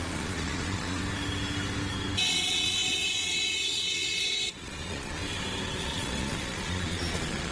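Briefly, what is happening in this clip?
Busy city road traffic heard from a moving vehicle: a steady hum of engines, with horns honking now and then.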